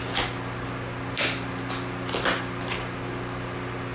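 Tarot cards being handled and drawn from the deck: about five short, sharp snaps and taps of card on card and card on table, the loudest about one and a half seconds in, over a faint steady hum.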